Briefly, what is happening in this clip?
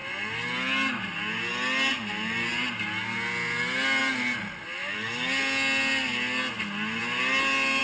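A supercharged Arctic Cat 800 two-stroke snowmobile engine, heard on board, revving up and down again and again as the throttle is worked while climbing in deep snow.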